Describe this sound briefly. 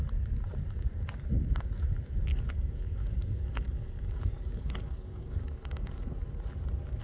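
Steady low rumble of a car driving: engine and road noise.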